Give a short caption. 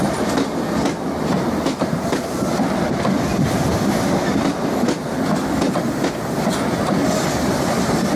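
High Speed Train Mark 3 coaches rolling past close by, their wheels clicking over rail joints in a rapid, irregular clatter.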